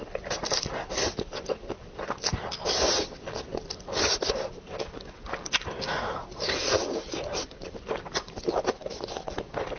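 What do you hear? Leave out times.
Close-miked eating: crisp bites into a roasted chicken drumstick and wet chewing, with many short crunchy clicks.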